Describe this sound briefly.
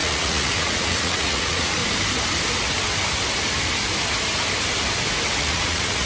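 Water streaming steadily down a lit water wall, a continuous even splashing hiss.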